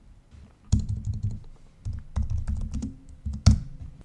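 Typing on a computer keyboard: a quick run of keystrokes starting about a second in, with one sharper stroke near the end.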